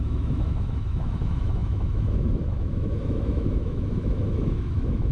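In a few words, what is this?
motorcycle engine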